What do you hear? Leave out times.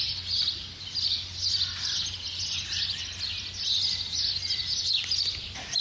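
Small birds chirping and singing continuously, many short overlapping chirps making a dense, high chorus.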